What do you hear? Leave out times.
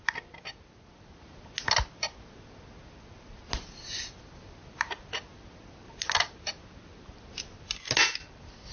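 Scattered sharp clicks and light ticks from a handheld camera being handled and its buttons pressed, a dozen or so at uneven intervals.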